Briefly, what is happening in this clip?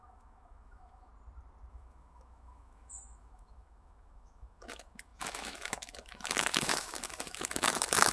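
A few faint, short bird chirps.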